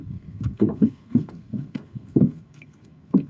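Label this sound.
handling noise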